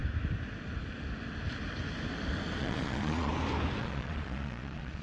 Soundscapes > Urban
car driving by
car, traffic, vehicle